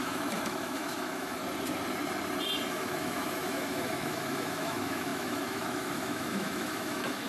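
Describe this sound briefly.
Steady mechanical hum with indistinct voices in the background and a couple of sharp clicks.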